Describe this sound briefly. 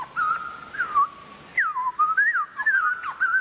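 White-crested laughingthrush singing: loud, clear whistled notes with quick rising and falling sweeps, strung into phrases with short pauses between them.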